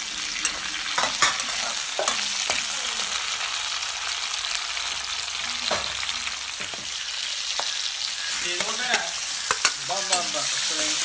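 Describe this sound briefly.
Green chillies, tomatoes and garlic sizzling in hot oil in a metal kadai while a slotted spoon stirs them, with clicks and scrapes of the spoon on the pan.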